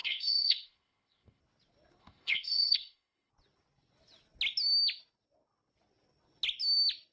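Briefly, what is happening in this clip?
Common tailorbird calling.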